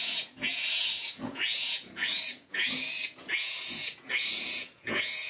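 A newborn Duroc-Landrace cross piglet squealing loudly and repeatedly, a rapid run of short squeals about one and a half a second, as it is held and given an iron injection.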